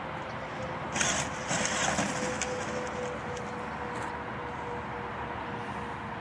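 A brief crackling rustle, like dry stems or twigs being crushed, about a second in, over steady outdoor background noise with a faint steady tone.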